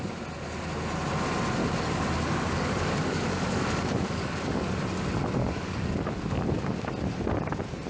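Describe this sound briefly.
John Deere 8820 Turbo combine's turbocharged six-cylinder diesel engine running steadily.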